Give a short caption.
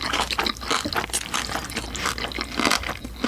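Close-miked eating: crunchy chewing of spicy kimchi and slurping of spicy mixed buckwheat noodles, made of many small crunches.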